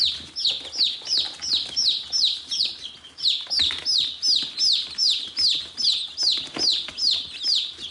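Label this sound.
chick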